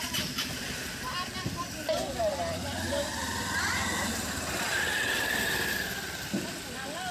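A small engine running steadily at idle, with people's voices in the background. A louder, wavering sound comes about halfway through.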